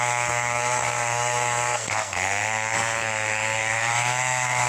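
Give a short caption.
Two-stroke chainsaw running at high revs as it cuts into the base of a standing tree trunk, its engine pitch dipping under load and recovering again and again.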